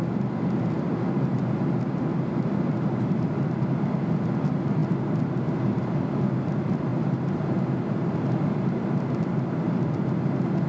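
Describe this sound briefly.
Steady cabin noise of a Boeing 767-300 in flight, heard from a seat by the wing: engine and airflow noise as a low, even rush that does not change.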